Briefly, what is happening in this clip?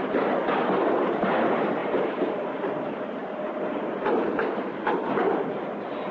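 Car assembly-line din: continuous machinery noise thick with metallic clanks and knocks from bare steel car bodies and equipment.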